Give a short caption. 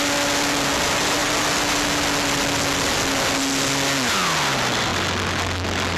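RC model Cessna's motor and propeller, recorded from on board, running at a steady high pitch under loud wind rush.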